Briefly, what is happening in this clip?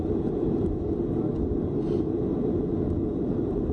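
Cabin noise in a Boeing 737-300 taxiing after landing: a steady rumble from its CFM56-3 turbofan engines at low taxi power, heard from a window seat over the wing.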